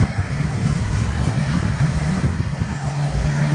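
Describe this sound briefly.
Boeing 737 airliner's jet engines during a landing.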